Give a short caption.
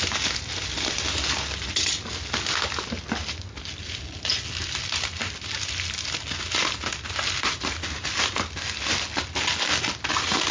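Plastic bubble wrap crinkling and crackling as hands pull it off a small cardboard box, a dense irregular crackle with a few brief pauses.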